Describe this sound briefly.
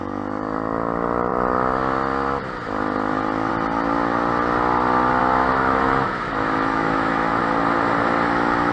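Yuki SM 125 motorcycle's single-cylinder 125 cc engine through an aftermarket universal end-can exhaust, heard from on board: running at low revs while slowing.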